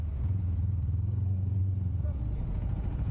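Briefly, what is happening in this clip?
Motorcycle engine and road noise as the bike slows to a stop.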